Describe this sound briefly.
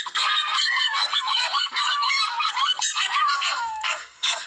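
Several dogs barking and yapping at once, a dense, unbroken clamour of overlapping barks.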